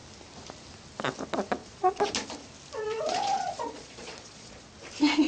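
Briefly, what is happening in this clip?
Hens clucking close up.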